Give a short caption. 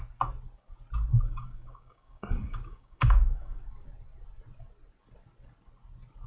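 A few separate computer keyboard keystrokes.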